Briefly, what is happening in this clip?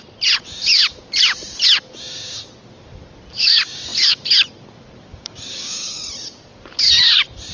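High-pitched animal calls: many short hissy squeaks, and clusters of three or four quick, steeply falling whistle-like calls, repeated on and off.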